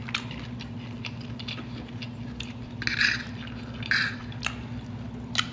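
Close-miked eating sounds: soft chewing and wet mouth clicks from people eating shrimp in butter sauce and fried rice, with two louder wet bursts a little after the middle and a sharp click near the end, over a low steady hum.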